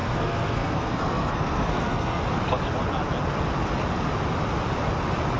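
Five-segment solid rocket booster for NASA's Space Launch System firing horizontally in a full-duration static test: a steady, unbroken rumble and rush of exhaust noise, heaviest in the deep end, at full thrust in the late part of the two-minute burn.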